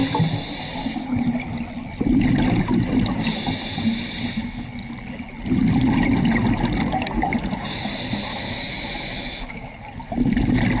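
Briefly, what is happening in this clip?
Scuba regulator breathing underwater: a short hiss on each inhale.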